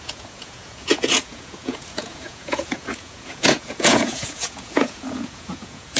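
A sealed cardboard box being cut and pried open by hand: scattered clicks, scrapes and snips, the loudest about three and a half seconds in and coming thicker near the end. The box is hard to open.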